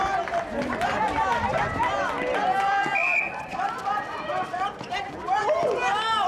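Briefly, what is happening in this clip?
Many voices of players and courtside spectators calling and shouting over one another, steady throughout, with running footsteps on the hard court.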